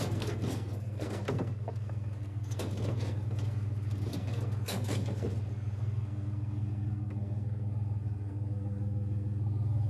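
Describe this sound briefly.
Pickup truck engine idling with a steady low hum.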